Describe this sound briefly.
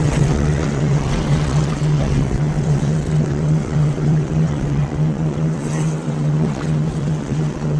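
A boat's engine running at a steady idle, a constant low hum, with wind on the microphone and water around the hull.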